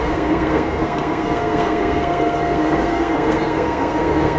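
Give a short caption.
Interior noise of a KTR8000 diesel railcar on the move: a steady low rumble of engine and wheels on rail, with a steady mechanical hum.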